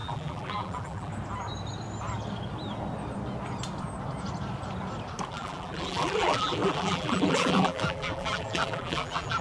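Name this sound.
goose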